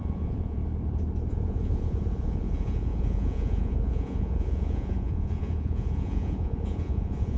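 Car driving at a steady speed, heard from inside the cabin: a continuous low rumble of engine and road noise.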